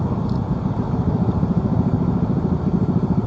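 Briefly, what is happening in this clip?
Vehicle engine and road noise while driving in city traffic, a steady low rumble.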